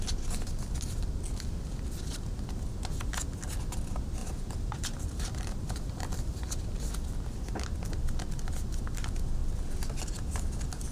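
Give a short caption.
Sheet of paper being folded and creased by hand into an origami crane: a running stream of short crackles and rustles, with a few sharper clicks and low handling bumps.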